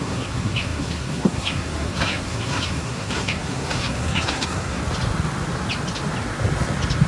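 Small birds chirping: short, high chirps, about two a second and irregularly spaced, over a faint, low background rumble.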